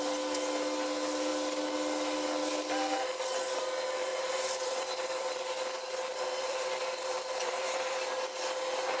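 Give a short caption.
Steady industrial machinery noise: a constant hum under a rasping hiss.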